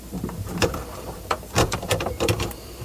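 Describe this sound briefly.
Irregular small clicks, taps and knocks of a wrench and metal plumbing fittings being handled and tightened under a sink.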